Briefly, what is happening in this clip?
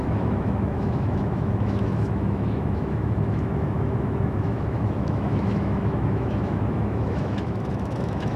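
Ship's engines running under way: a steady low rumble with a constant hum and a hiss of noise over it.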